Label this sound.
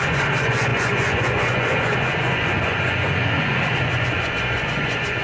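sandpaper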